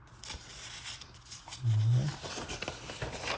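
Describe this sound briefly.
Stamp-album pages being turned, paper rustling and rubbing.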